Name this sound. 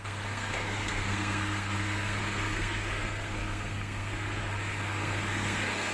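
truck engine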